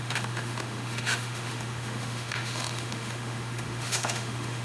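Soft paper rustles and a few small taps from a hardcover picture book being handled, its page turned near the end, over a steady low hum.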